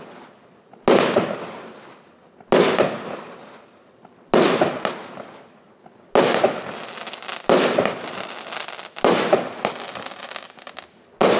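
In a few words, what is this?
fireworks cake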